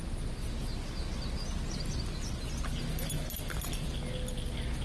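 Several sharp clicks close together about three seconds in, from a spinnerbait's wire arm, blade and hook being handled while it is worked out of a largemouth bass's mouth. Faint chirping in the background.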